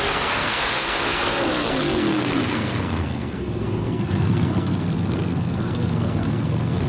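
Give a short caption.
Gasser drag cars' engines running loud, revved up and down again and again in rising and falling sweeps over a steady engine drone.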